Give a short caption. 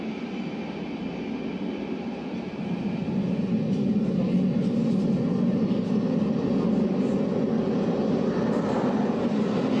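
London Underground Northern line 1995 Stock train rumbling through the tunnel and into the station.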